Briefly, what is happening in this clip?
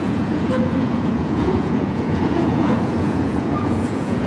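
Freight cars rolling past close by: a steady, loud noise of steel wheels running on the rails, swelling and easing a little. Double-stack container well cars give way to autorack cars.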